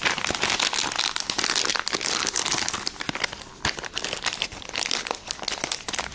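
Clear plastic packaging bag crinkling and rustling as it is handled and pulled open one-handed, with a sharper click about three and a half seconds in.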